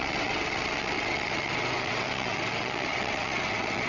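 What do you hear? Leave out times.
Small petrol engine of a ride-on power trowel running steadily, its rotating blades smoothing a fresh concrete slab to a polished finish.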